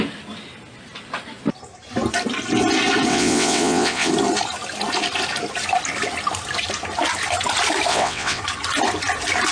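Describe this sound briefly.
A toilet flushing.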